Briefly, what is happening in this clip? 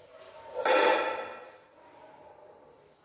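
Metal inner pot of an electric rice cooker clanking and ringing as a small child handles it, lifting it out and setting it down on a tiled floor: four knocks.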